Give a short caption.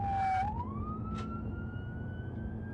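Police car siren on a slow wail: the pitch jumps up quickly, keeps climbing slowly.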